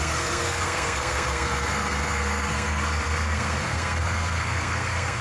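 DJI Mavic drone hovering some distance off, its propellers a faint steady hum of several tones over a steady hiss and low rumble.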